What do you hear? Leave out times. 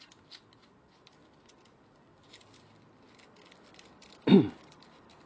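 Small metal connector parts clicking and ticking as hands twist the threaded shell and coupling ring of an aviation connector. The clicks come irregularly.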